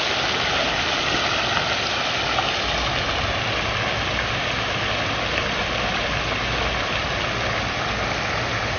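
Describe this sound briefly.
Steady rushing splash of a small outdoor fountain's spray jets, mixed with the running of road traffic and vehicle engines.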